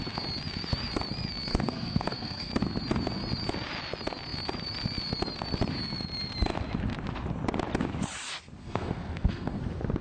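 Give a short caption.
Dense fireworks: a constant barrage of bangs and crackling from many rockets and firecrackers going off at once.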